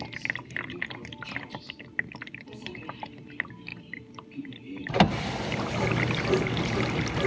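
GE dishwasher with water splashing and dripping inside the tub. About four and a half seconds in there is a clunk, and the wash pump starts, spraying water with a steady rush and a low hum.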